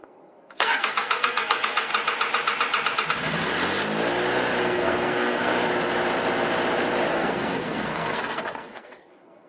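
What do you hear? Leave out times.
2005 Polaris 700 twin-cylinder ATV engine cold-started without choke.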